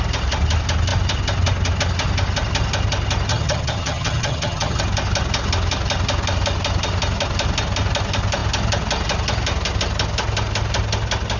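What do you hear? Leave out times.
Allis-Chalmers lift truck's four-cylinder turbo diesel idling with a steady, even firing rhythm.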